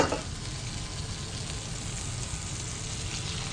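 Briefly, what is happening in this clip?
Shrimp frying in a hot wok, with a metal ladle scraping and clicking against the pan as it stirs.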